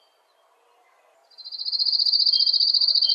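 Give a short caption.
Nature-sound mobile ringtone: short high chirps repeating at two pitches.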